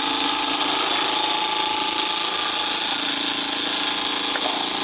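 Miniature Stirling hot-air engine running fast on its burner flame: a steady, high-pitched whirring buzz.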